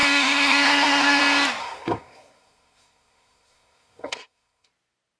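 Handheld heat gun running with a steady whine while shrinking heat-shrink tubing. It is switched off a little under two seconds in, and its fan winds down with a falling pitch. A short knock follows, and another about two seconds later.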